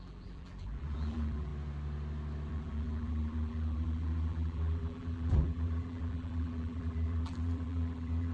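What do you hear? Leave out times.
Toyota Mark X GRX130 250G's 2.5-litre V6 idling.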